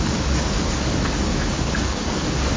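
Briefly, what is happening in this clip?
Close-miked chewing of a donut.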